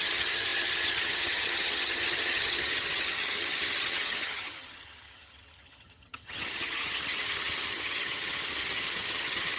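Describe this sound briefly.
Corded hammer drill with a half-inch masonry bit boring an anchor hole into a concrete floor, running steadily with a motor whine.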